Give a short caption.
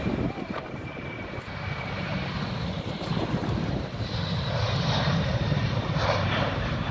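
Jet airliner engines at take-off power, heard close to the runway across several cuts: a Boeing 737 MAX with a faint falling whine, a Boeing 737-800 on its take-off roll.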